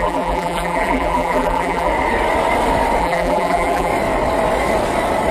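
1/10-scale RC crawler's 550-size brushed electric motor and gearbox whining as it drives, the pitch wavering up and down with the throttle as it climbs over dirt mounds.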